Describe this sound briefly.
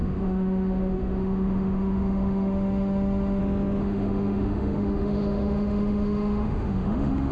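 Honda Civic Nouva's engine running hard at high revs in fourth gear, heard from inside the cabin, its note climbing slowly.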